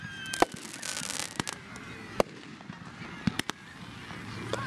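Fireworks going off: scattered sharp bangs and pops at irregular intervals.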